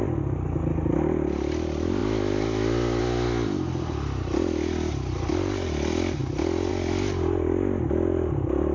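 Dirt bike engine running on a trail ride, its pitch rising and falling over and over as the throttle is opened and closed, with the bike clattering over rough ground.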